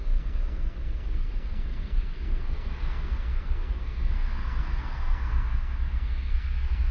innere kanalstrasse stadtauswärts - nach köln nord - fahrt bis an ampel neusserstrasse - nachmittags - parallel stadtauswärts fahrende fahrzeuge - streckenaufnahme teil 06
soundmap nrw: social ambiences/ listen to the people - in & outdoor nearfield recordings